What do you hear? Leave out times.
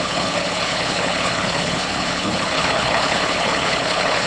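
Kenworth T300 service truck's diesel engine running steadily at idle, driving the hydraulics of its Telelect crane as the boom is raised.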